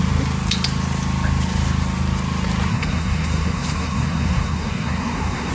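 Steady low drone of a pressure washer's engine running, with a few faint clicks and rustles as a cat works at a plastic puzzle feeder on tissue paper.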